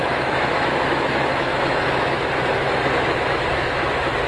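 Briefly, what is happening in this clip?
Narrow-gauge diesel locomotive and its train of passenger coaches, the engine running with a steady dense rumble.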